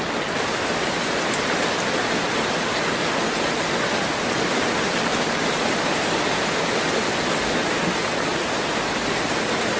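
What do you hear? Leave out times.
Heavy rain falling steadily, an even hiss that holds at one level throughout.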